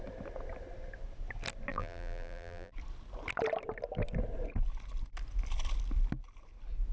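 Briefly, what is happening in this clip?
Muffled underwater sound through a GoPro housing: water gurgling and sloshing over a low rumble and a steady hum.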